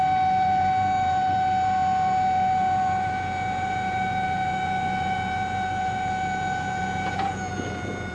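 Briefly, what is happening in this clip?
Hand forklift's hydraulic lift pump motor whining steadily as it raises the forks.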